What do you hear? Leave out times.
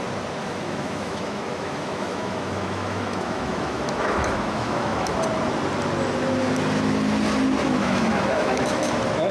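Steady rushing background noise with indistinct voices talking.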